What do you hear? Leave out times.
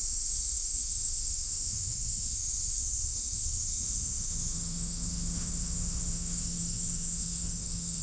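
Steady, high-pitched chorus of insects outside.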